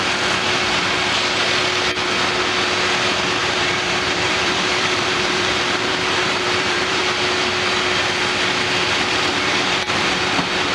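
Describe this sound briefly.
Cat 345D L hydraulic excavator's diesel engine running steadily under working load while it digs, with a constant steady tone over the engine noise and a few faint knocks.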